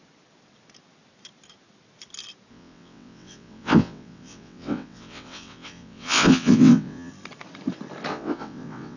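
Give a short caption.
Hard plastic Beyblade parts being handled and fitted together: scattered sharp clicks and rattles, with a few louder bursts of rustling and scraping and quiet stretches between.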